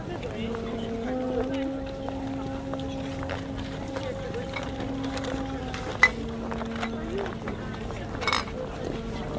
Ku Sloncu, Szczecin, Poland
Crowd at the cemetery.